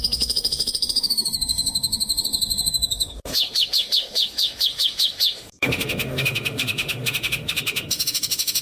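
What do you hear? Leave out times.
Montage of calls from several songbird species, made as rapid-fire 'tembakan' training material.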